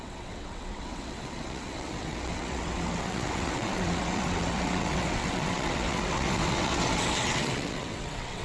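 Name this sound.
bus engine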